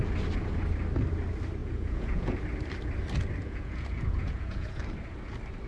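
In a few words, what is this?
boat engine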